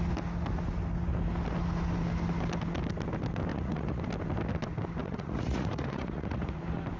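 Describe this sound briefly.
Steady low engine drone with road and wind noise, heard from inside a moving vehicle on a highway.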